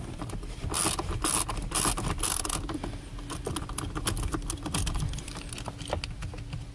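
Small finger ratchet with a 7/32 socket clicking as it backs out a blower motor mounting bolt up under a car's dash, with a few scraping rubs in the first few seconds and a run of quick, light clicks after that.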